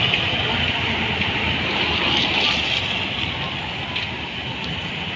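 Steady hiss of traffic on a wet road, with auto-rickshaws driving off, slowly getting quieter.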